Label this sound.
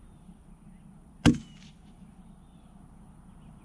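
rifle shot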